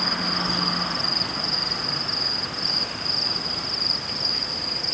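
Insects trilling in the grass: a faint, steady, high-pitched trill with a light even pulse.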